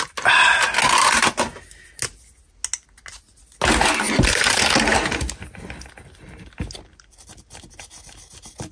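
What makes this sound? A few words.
paint marker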